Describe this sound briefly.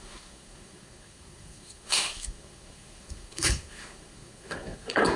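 Thin plastic wrapping crinkling and tearing in bursts as a clay ball is unwrapped by hand, with quieter gaps and scattered small clicks between.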